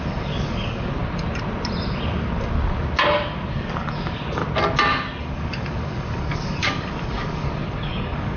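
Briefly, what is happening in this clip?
Metal clanking and knocking from a seized tractor three-point-hitch top link being worked loose by hand, the link and its pins rattling against the hitch.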